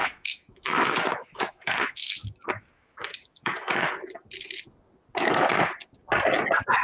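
Loose metal punches and dies from a hand punch set clinking and clattering against each other and the table as they are picked up and gathered by hand, in a string of short, irregular clatters.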